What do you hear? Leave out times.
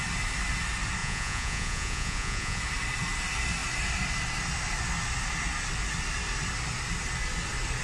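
Handheld hair dryer running steadily: a constant rush of air with a thin high whine.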